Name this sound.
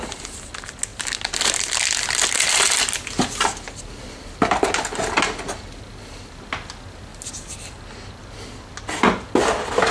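packaging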